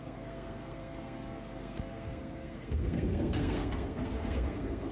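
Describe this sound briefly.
Metal lathe machining a steel bolt under coolant spray: a steady machine hum with several held tones.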